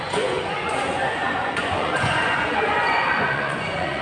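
Badminton rackets striking a shuttlecock in a rally: three sharp hits about a second and a half apart, over the chatter and echo of a large sports hall.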